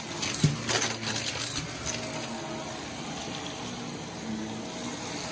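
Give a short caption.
Small blue corded upright vacuum cleaner running steadily over carpet with a steady motor hum.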